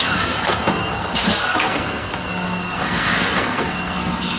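K-cup coffee capsule filter-welding, filling and sealing machine running: a steady low hum under irregular clicks and knocks, with a few short rushing swishes from its moving parts.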